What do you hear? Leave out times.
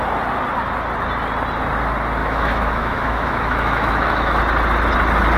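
Road and wind noise from riding a motorcycle taxi through traffic: a deep rumble of wind buffeting the microphone over a steady hiss.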